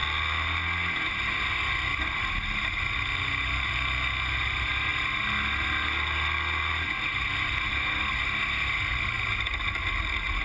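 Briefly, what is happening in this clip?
Steady running noise of a road vehicle on the move, heard through an on-board action camera.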